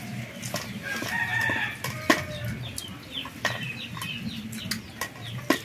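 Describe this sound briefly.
Chickens clucking, with sharp clinks of steel utensils: a metal ladle against steel bowls, and plates and tumblers being handled.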